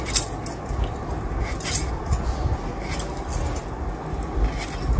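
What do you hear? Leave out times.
Small kitchen knife scraping and slicing through bottle gourd peel, a run of short scrapes and clicks.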